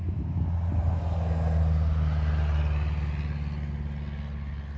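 Diesel freight train passing: a steady low engine drone with a rumble of wagons over it, swelling about two seconds in and then slowly fading as the train moves away.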